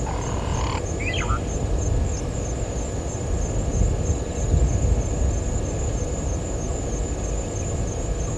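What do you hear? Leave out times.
Steady, high, pulsing insect trill running on without a break. A few short bird chirps come through now and then, over a low background rumble.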